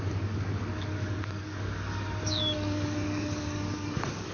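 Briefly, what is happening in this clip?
Electric motor of a Rage Black Marlin RC boat running out on the water: a faint hum that comes and goes over a steady low rumble.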